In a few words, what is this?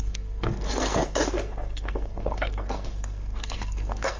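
eating noodles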